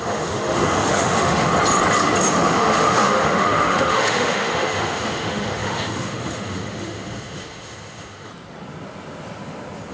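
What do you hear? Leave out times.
Trams running on the track, in two separate passes.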